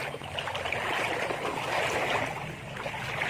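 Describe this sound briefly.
River water flowing, a steady rushing noise that swells and eases, with a faint low hum under it.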